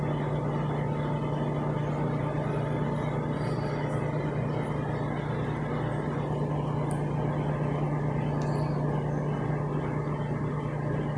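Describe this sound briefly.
Microwave oven running on its own with no time set, giving a steady low hum.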